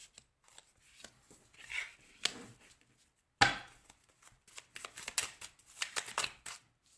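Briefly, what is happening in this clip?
Oracle cards being handled.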